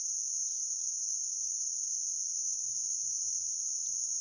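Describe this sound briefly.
Loud, steady high-pitched drone of a chorus of insects, unbroken throughout.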